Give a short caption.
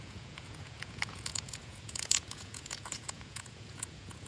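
Parakeets' beaks and claws scratching and picking at bark and dry leaves.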